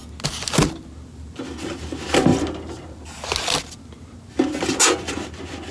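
Cardboard boxes of 7.62x39mm rifle cartridges being handled and set down on a table: scattered light knocks and rustles, the sharpest a knock about half a second in.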